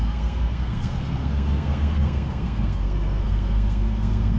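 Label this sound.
bus engine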